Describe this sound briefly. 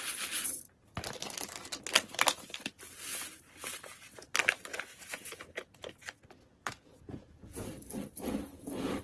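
Hands rubbing and mixing dry brown-rice koji with coarse salt in a stainless steel pot: a continuous dry, grainy rustling and crackling of the grains.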